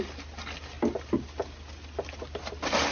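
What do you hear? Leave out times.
Sharp clinks and knocks of a wrench and hands against the oil filter on a Volvo Penta D1-30F marine diesel as the old filter is worked loose.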